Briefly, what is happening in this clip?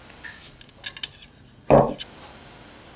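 Kitchen handling sounds.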